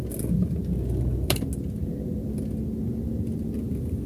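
Low steady rumble of a car moving slowly, heard from inside the cabin, with a single sharp click about one and a half seconds in.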